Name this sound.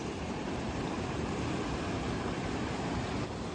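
ambient noise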